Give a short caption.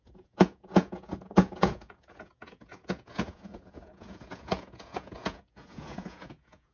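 Cardboard packaging being handled: the box, its inserts and a cardboard tray rustling, scraping and knocking as a large plastic toy jet is lifted out and set down.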